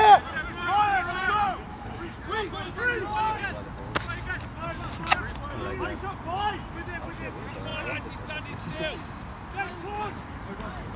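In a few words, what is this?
shouting voices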